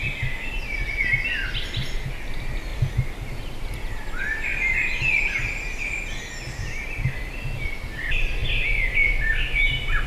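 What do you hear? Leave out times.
Dawn chorus: several songbirds singing at once, short overlapping chirping and warbling phrases without a break, over a faint steady low background rumble.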